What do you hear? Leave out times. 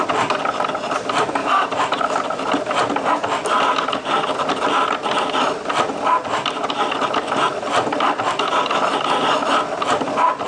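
Cricut Joy cutting machine cutting an infusible ink sheet with its fine point blade: its motors whir steadily as the blade carriage and mat feed move, with many small ticks along the way.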